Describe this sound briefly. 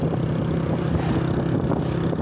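A vehicle driving along, its engine running under wind rush on the microphone.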